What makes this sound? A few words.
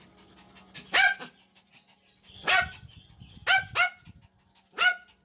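dog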